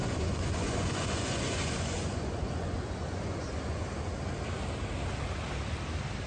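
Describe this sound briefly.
Ocean surf with a steady low rumble.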